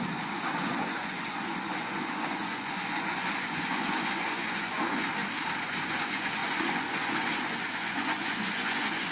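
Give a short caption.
Paddle steamer running steadily on trials: a continuous rushing hiss over a low, even machinery hum, with no change in pace.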